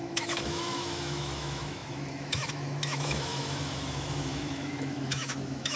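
Toyota 5A-FE 1.5-litre 16-valve inline-four petrol engine running steadily at idle, with a few sharp clicks in pairs about half a second apart.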